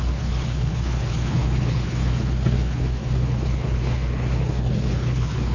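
Fishing boat's engine running steadily under way, a constant low drone, with the rush of the churning wake behind the stern.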